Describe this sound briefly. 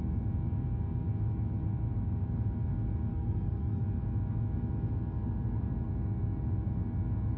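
Inside the cabin of a Boeing 737-800 climbing out after takeoff: its CFM56-7B turbofans at climb thrust make a steady, loud low rumble overlaid with several steady whining tones.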